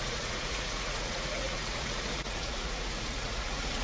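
Floodwater rushing steadily out of a drainage pipe into an open pit.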